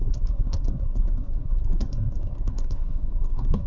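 Computer keyboard being typed on: a quick, irregular run of key clicks as a short phrase is typed out.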